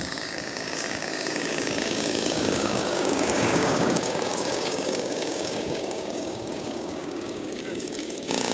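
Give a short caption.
Radio-controlled model airplanes heard across a run of short clips: steady propeller and motor noise from models in flight and taxiing on grass.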